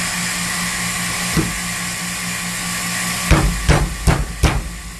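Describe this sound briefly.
Harbor Freight vacuum pump running with a steady hum while it draws down a vacuum fixture.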